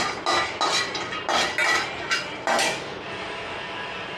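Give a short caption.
Steel spoon clinking and scraping against a stainless steel kadai as dry whole spices are stirred in it.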